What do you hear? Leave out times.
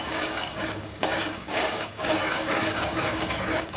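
Egg and potato frying in a wok, sizzling steadily, while a metal spatula stirs and scrambles them, scraping and clacking against the pan in irregular strokes.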